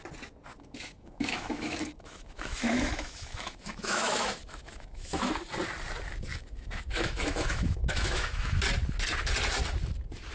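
A steel shovel scraping across a concrete-covered ground and scooping concrete mix into a bucket, in a run of irregular scrapes and gritty rustles that come thicker in the second half.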